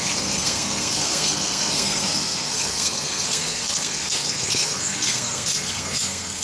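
Water running from a garden hose onto a wet dog and the concrete floor: a steady hiss with scattered splashes and drips, busier in the second half.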